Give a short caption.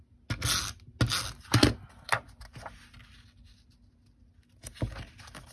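Paper and cardstock panels being handled on a cutting mat: irregular rustling, sliding and short tearing-like strokes.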